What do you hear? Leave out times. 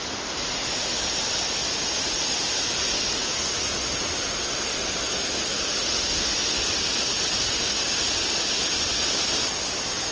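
Steady rush of river water pouring over a stone weir into the pool below.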